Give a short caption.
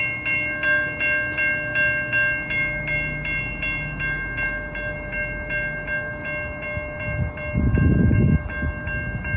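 Level-crossing bells ringing in a steady pulsing rhythm.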